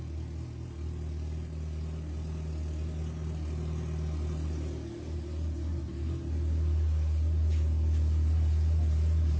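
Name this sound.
motorcycle exhaust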